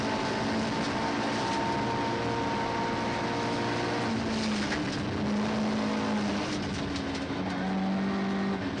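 Rally car engine running hard, heard from inside the cabin, its note stepping up and down in pitch several times as the revs change, over a steady rush of gravel under the tyres. A few sharp clicks come near the end.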